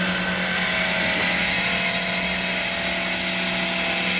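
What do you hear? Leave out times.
Milling machine spindle running a 40 mm Seco face mill across an aluminum plate, facing it down to its final thickness. The cut makes a steady, even sound: a constant low tone and a high tone over the hiss of cutting.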